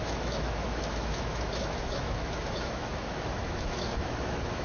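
Industrial sewing machine stitching slowly through a suit sleeve: light, irregular ticks over a steady hum.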